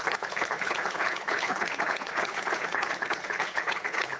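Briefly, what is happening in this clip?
Audience applauding: many hands clapping in a steady, dense run.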